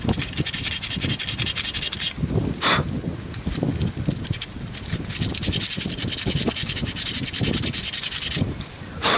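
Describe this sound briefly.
Close rubbing and rustling of hands handling small wooden model-ship parts against the wooden hull, going on throughout, with three sharp clicks spread through it.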